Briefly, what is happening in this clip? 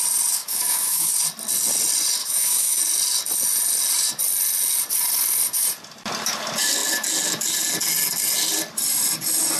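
Turning tool cutting a large glued-up wooden cylinder spinning on a wood lathe, throwing off shavings: a rough, scraping hiss that breaks off briefly again and again as the tool is eased off.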